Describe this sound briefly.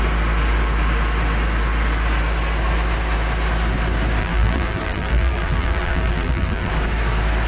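Motorized bangka boat engine running steadily, heard from on board as a loud, even drone with a deep rumble.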